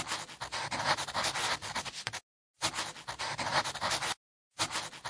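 Marker pen writing, in three runs of rapid scratching strokes with short silent pauses between them, the first about two seconds long and the last under a second.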